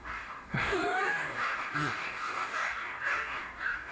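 A woman laughing under her breath, stifled behind her hands, starting about a second in and going on in uneven gasps.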